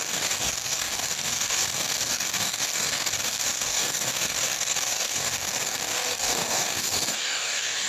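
Electric demolition hammers chiselling into a concrete slab, a loud, dense, continuous hammering. It thins about seven seconds in and stops abruptly a second later.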